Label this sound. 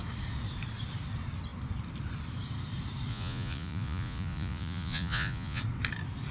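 spray can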